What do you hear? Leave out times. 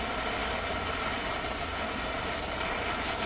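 Hand-held MAPP gas torch burning with a steady roar, its flame heating the spine of a forged steel knife blade for a differential temper.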